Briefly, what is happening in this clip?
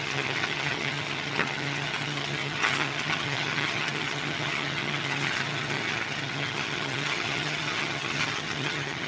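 Low-carb rice frying in a nonstick pan with a steady sizzle, stirred with a silicone spatula, with a few light scrapes. A low, steady hum runs underneath.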